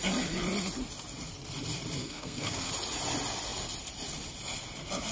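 Eight-week-old puppies romping in dry leaves: a faint, steady rustling and scuffling.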